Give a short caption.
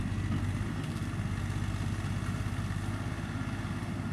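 John Deere 8875 skid steer's diesel engine running steadily as the machine drives across the field.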